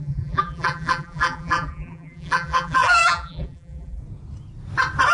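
Hen cackling: runs of short clucks, each ending in a longer, louder squawk, three times over.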